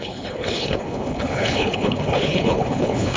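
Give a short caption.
Close-up eating sounds of a mouthful of smoked pork and rice being chewed, with wet mouth smacks and about five sharp clicks at irregular intervals.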